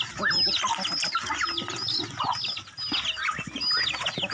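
Backyard chickens calling: a constant string of short, high peeps from chicks, each falling in pitch, over scattered clucking from hens.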